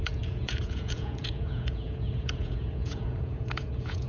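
Fingers handling a small plastic jam portion tub and picking at its foil lid: scattered faint clicks and crinkles, the sharpest about a quarter of a second in.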